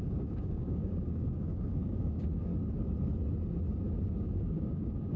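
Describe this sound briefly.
Cabin noise of a StarFlyer Airbus A320 climbing after takeoff.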